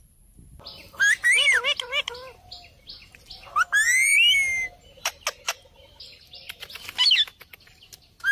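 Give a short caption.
Indian ringneck parakeets calling.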